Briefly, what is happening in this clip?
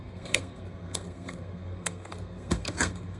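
Scissors snipping through a small card.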